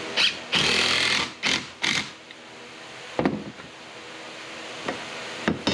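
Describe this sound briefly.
Cordless drill driving screws into a wooden bracket in short bursts.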